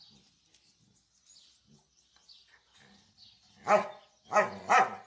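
A dog barking: after a quiet stretch of faint scattered sounds, three loud barks in quick succession about three and a half seconds in.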